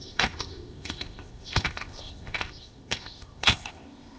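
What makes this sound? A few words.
pickaxe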